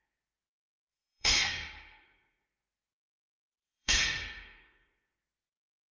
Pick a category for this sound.
Sound effects > Objects / House appliances